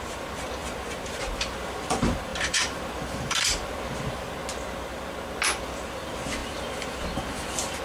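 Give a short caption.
Scattered light metallic clicks and clinks from a screwdriver and small steel screws and parts being handled and set down on a workbench while the lower-tang screws are taken out of a Marlin lever-action rifle.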